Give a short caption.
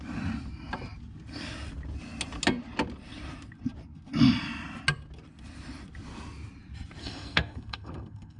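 Hand ratchet on a long extension and wobble turning a rear shock mounting bolt: irregular runs of ratchet clicking and rasping, with sharp metal clinks and knocks in between.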